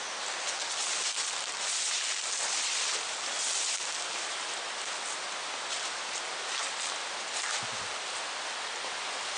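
Footsteps swishing through tall grass and undergrowth, with leaves and stems rustling; the brushing comes loudest and densest in the first half and thins out later.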